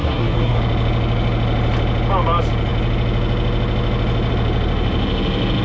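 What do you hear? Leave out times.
John Deere 4020 tractor engine running steadily while driving, heard from inside the cab.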